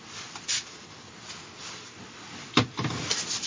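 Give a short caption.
Close rubbing and rustling noises with scattered clicks and knocks, as of things being handled and wiped.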